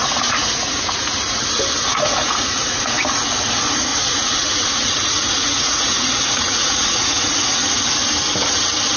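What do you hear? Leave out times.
Scattered light clicks and taps.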